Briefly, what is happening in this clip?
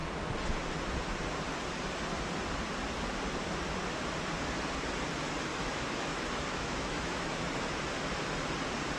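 Steady, even rush of cascading water, with a couple of faint knocks.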